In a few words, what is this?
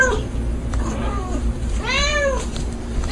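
cat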